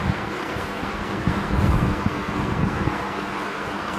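Steady background hiss with a faint low hum, broken by a few soft, low thuds.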